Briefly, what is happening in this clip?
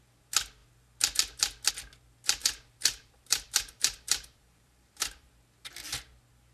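Smith-Corona typewriter typing.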